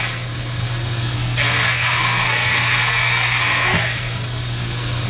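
Electric blender pureeing roasted chiles and tomatillos, run in two pulses: a brief one at the start and a longer one of about two and a half seconds from one and a half seconds in. A steady low hum sits underneath.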